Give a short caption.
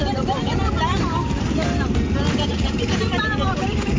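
Several people's voices calling out over the water, many short rising and falling calls throughout, over a steady loud low rumble.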